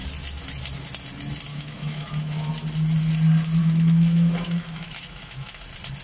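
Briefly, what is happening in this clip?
Electric arc welding on a steel pipe elbow and flange.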